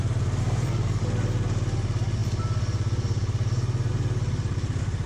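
ATV (four-wheeler) engine running steadily at low speed, heard close from the machine's own handlebars, with an even, fast pulse.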